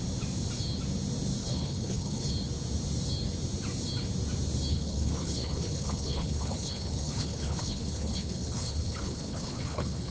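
A chorus of insects chirping in a steady pulsing rhythm, about two pulses a second, over a low steady rumble, with a few faint scattered clicks.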